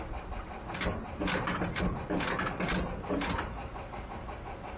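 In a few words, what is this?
gas pedal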